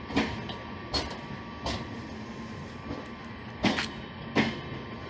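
Indian Railways LHB passenger coaches rolling past slowly on arrival, their wheels knocking over the rail joints in sharp clacks about every three-quarters of a second, over a steady rolling rumble.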